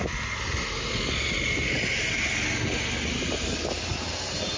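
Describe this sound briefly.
Wind buffeting the microphone on a moving bicycle, with tyre rumble on asphalt.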